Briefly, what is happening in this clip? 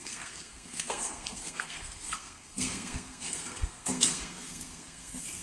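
Footsteps walking along the tunnel floor, an irregular run of light steps, with faint voices at times.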